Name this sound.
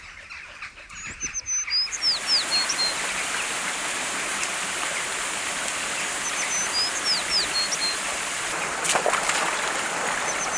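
stream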